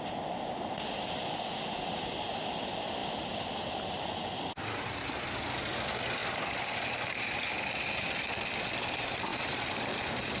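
A gas-fired Gauge 1 live-steam Aster Krauss 0-4-0 running on garden track gives a steady hiss and mechanical running noise, with one sharp click about half a second in. About halfway the sound cuts and comes back louder as the engine approaches and runs past.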